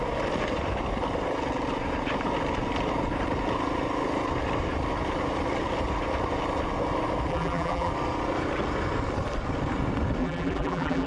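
Off-road motorcycle engine running steadily as it rides a rough dirt trail, its note held even over a constant low rumble.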